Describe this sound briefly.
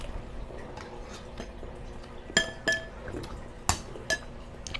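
Cutlery clinking against a bowl at a meal table.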